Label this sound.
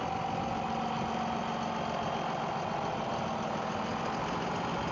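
diesel truck engine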